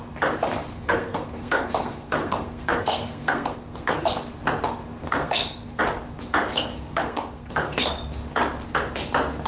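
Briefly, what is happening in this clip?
Table tennis ball clicking back and forth in a steady forehand push rally.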